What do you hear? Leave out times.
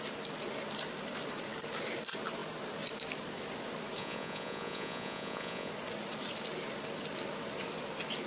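Small crackles and clicks of dried plaster being picked and crumbled off a freshly cast plaster skateboard wheel by fingers, with a few sharper snaps.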